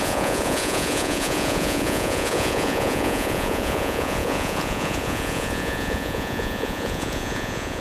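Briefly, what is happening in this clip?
Freight cars of a mixed freight train rolling past close by, their steel wheels clattering on the rails.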